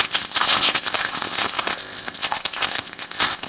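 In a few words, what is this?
foil wrapper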